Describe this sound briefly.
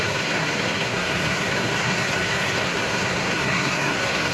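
VST Mitsubishi 27 hp compact tractor's diesel engine running steadily under load while driving a rear rotavator through the soil.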